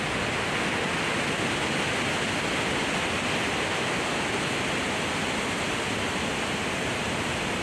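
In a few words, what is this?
ambient noise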